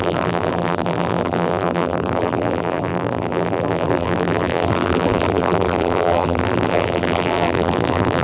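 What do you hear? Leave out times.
Outlaw kart engines racing on an indoor dirt track, heard from the stands, their pitch rising and falling as the karts go round.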